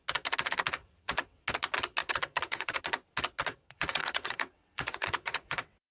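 Computer keyboard typing: rapid clicking in bursts of about a second each with short pauses between, stopping a little after five and a half seconds in.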